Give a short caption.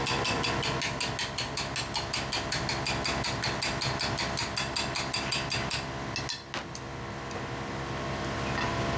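Kitchen exhaust fan running loudly, a steady rushing drone with a hum.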